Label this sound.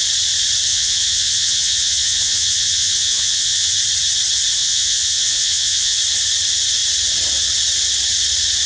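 insects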